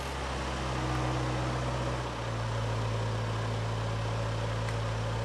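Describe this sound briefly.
A ratchet-strap tie-down clicks several times as it is released.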